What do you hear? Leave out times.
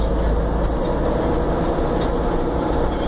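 Cabin noise inside a 2015 Prevost coach under way: a steady low engine and road rumble.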